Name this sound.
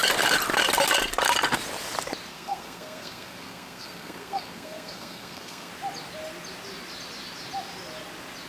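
bag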